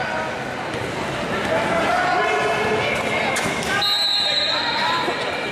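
Indistinct voices of players and spectators in a gym, with a basketball bouncing on the court. A high, steady tone sounds for about two seconds starting about three and a half seconds in.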